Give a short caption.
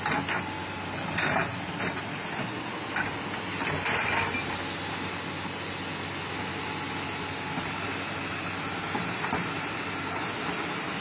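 Zoomlion crawler excavator's diesel engine running steadily as the machine works its bucket in floodwater.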